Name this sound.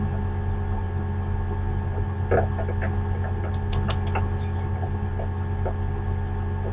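pencil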